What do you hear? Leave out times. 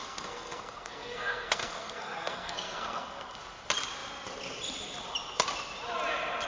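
Badminton rackets striking a shuttlecock in doubles rallies.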